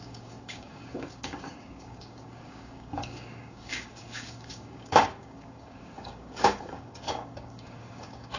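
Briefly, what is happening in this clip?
Knocks, clacks and clatter from setting up a portable gas stove.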